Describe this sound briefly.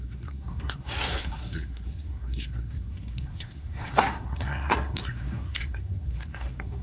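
A Shih Tzu chewing a dog treat: faint, scattered, irregular crunches.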